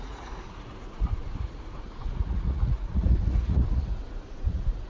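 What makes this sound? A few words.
wind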